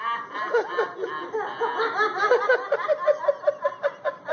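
A person laughing in a long run of short, quick giggles, speeding up to about six pulses a second in the second half. This is the ecstatic 'holy laughter' of a charismatic revival meeting.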